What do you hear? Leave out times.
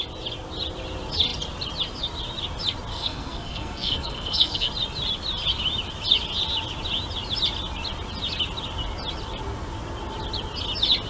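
Many small birds chirping at once, a dense run of short high chirps that never stops, over a steady low outdoor background hum.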